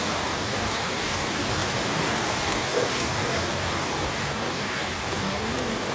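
Pouring rain falling steadily, with a few sharp ticks of drops.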